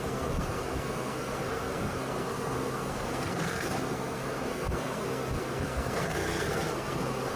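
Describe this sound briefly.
A steady mechanical hum, with about half a dozen short rustles and scrapes as stiff leatherette bag panels are handled and folded on a sewing table.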